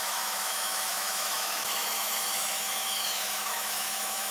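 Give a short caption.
An electric power tool running steadily while working wood: a constant whine over a hiss.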